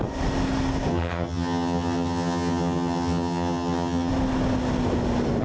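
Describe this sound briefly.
Quad bike engine running at a steady cruising speed, heard from the bike itself under a dense rush of wind and road noise.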